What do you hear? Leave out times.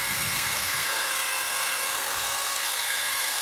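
Corded electric drill running under load, its motor pitch dipping and rising as it works first at a hole in a fiberglass boat transom and later spins a wire wheel against the crusted outboard mounting bracket.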